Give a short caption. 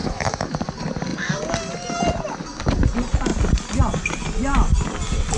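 A flock of sheep and goats bleating as it moves along a rocky path.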